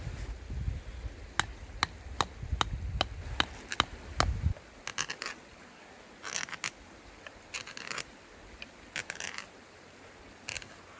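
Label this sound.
hand auger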